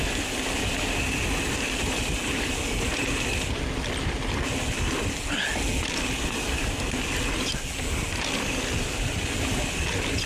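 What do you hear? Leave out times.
Mountain bike riding down a dirt trail: wind buffeting the camera microphone over a steady rolling rumble from the tyres, with frequent short clicks and knocks as the bike rattles over bumps.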